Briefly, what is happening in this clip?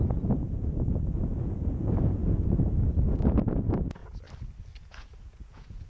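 Wind buffeting a camera microphone.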